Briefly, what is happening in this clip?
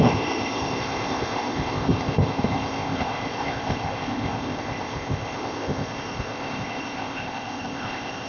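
Thameslink Class 700 electric multiple unit alongside the platform: a high electric whine of several steady tones over a rumble of wheels and running gear.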